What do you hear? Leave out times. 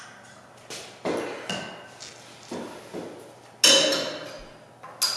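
A string of sharp metallic clinks and clanks, about a dozen at irregular spacing, each with a brief ring.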